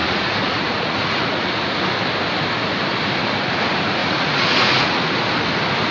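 Freight train of tank wagons rolling past, a steady rush of wheels on the rails, with a brief brighter hiss about four seconds in.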